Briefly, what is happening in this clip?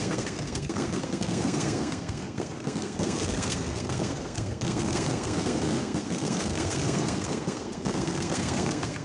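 Fireworks fired at close range from racks around the camera.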